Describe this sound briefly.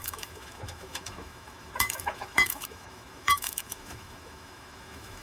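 Hens pecking beetles out of a metal bowl: irregular sharp clinks of beaks striking the bowl, with a few short hen calls in between.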